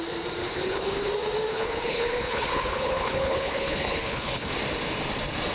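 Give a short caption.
Electric go-kart motor whining while driving.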